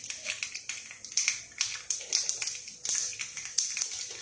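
Mustard seeds spluttering and urad dal frying in hot oil for a tempering: irregular sharp pops and crackles, several a second, over a steady sizzle.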